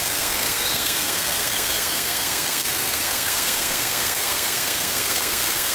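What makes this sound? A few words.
rain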